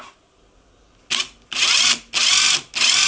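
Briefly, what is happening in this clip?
Small power drill with a thin twist bit boring pilot holes into plywood, run in short trigger bursts. There are two spells of drilling, each a run of starts and stops, with the motor's whine rising and falling.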